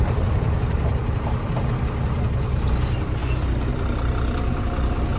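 Truck engine running steadily under way, a low, even drone.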